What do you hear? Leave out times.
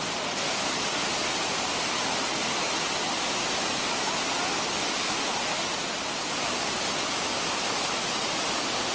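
The Devil's Throat (Garganta del Diablo) of Iguazu Falls, a U-shaped chasm of cascades some 82 metres high: a loud, steady roar of falling water, heard from directly above the falls.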